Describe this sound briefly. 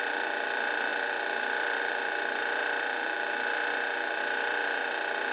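Drill press running steadily with a strong high-pitched whine, cutting into a pistol's steel slide.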